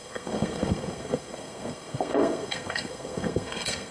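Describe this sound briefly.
Metal cutlery clinking and scraping on china plates and a serving platter as people eat. There are soft taps and scrapes throughout.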